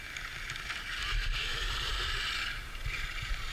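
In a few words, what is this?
RC car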